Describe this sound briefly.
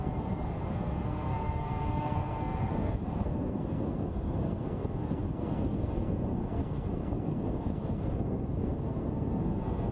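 Wind rushing over the onboard camera of a flying RC glider, loud and steady, with a faint steady whine from its motor underneath.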